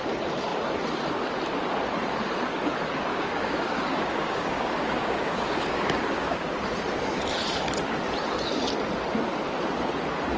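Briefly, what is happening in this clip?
Shallow mountain creek running over rocks in a steady rush, with a few light clicks now and then.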